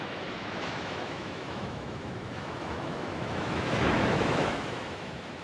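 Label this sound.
ocean waves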